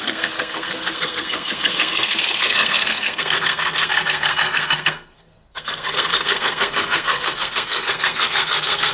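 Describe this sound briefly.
Wood lathe running with a tool cutting the spinning wood.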